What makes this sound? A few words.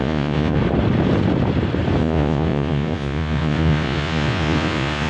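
motorcycle wind noise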